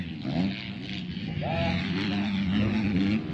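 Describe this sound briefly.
250cc motocross bike engine revving as the bike comes down the dirt straight.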